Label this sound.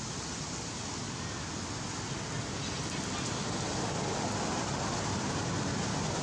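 background noise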